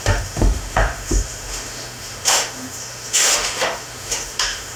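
Disposable aluminium foil pans being handled on a countertop: a few knocks and thuds, then light crinkly rustles and sharp clicks.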